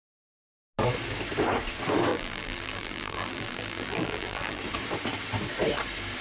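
After about a second of silence, raw chicken pieces being dropped into a wok of hot turmeric spice paste: a steady sizzle with irregular splats and crackles, and a few louder knocks as pieces land.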